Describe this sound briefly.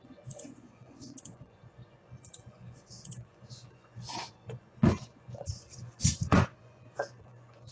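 Clicking and tapping on a computer keyboard and mouse.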